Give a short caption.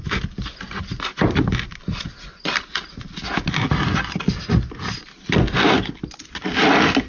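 Handling noise from reassembling an ARB twin air compressor: irregular clicks, knocks and scrapes of metal and plastic pump parts being turned and fitted together by hand.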